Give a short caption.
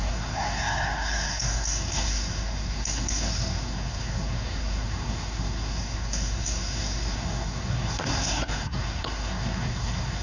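Outdoor forest ambience.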